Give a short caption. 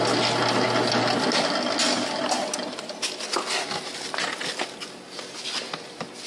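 Electric multi-function vegetable slicer running, its motor humming steadily as the spinning blade cuts a cucumber fed into the chute.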